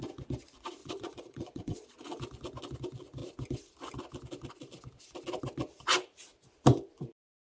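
Ballpoint pen writing on squared paper: quick, irregular scratching strokes, with two louder short knocks near the end before the sound cuts off.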